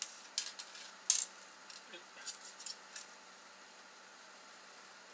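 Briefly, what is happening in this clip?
Light clinks and clatter of hardware being handled on a workbench.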